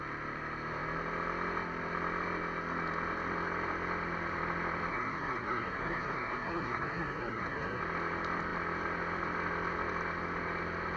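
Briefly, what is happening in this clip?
Kymco MXU 300 ATV's single-cylinder engine running at a steady speed on the move.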